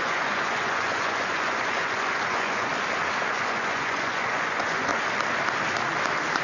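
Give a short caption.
A large audience applauding steadily.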